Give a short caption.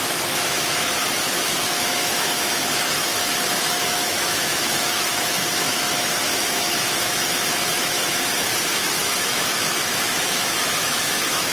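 Steady machinery noise from a box-palletizing line.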